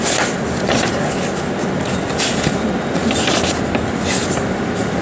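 Paperback book being handled right at the microphone: soft paper rustles and a few sharp clicks, the loudest about half a second in, over a steady hiss.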